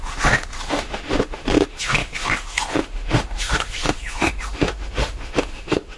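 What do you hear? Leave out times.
Frozen milk ice being chewed.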